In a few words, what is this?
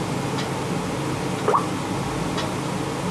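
smartphone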